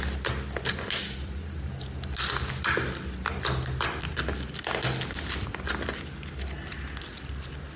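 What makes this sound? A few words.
slime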